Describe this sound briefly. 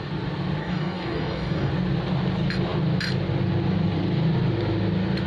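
A steady low mechanical hum over a rushing noise.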